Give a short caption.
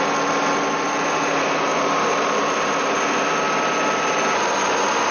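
Sea tractor's engine running steadily as it drives through the sea, with a constant high whine above the engine note.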